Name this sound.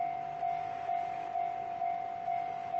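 level crossing bell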